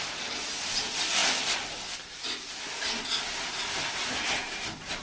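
Dry hay rustling in irregular bursts as handfuls are pushed and packed into chicken nesting boxes.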